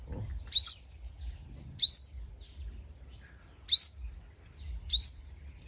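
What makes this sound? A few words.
bird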